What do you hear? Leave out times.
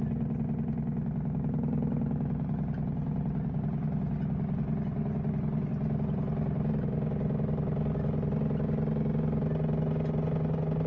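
Cummins N14 diesel engine of an International truck running steadily under way, heard from inside the cab.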